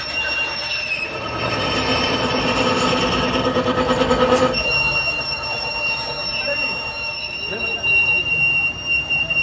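A metal lathe turns a steel semi-trailer axle, with a steady high-pitched whine throughout. A louder, steady humming tone joins for a few seconds and cuts off suddenly about halfway through.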